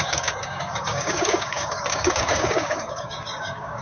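Domestic pigeons cooing, short low coos scattered through the loft, with a few light clicks near the start.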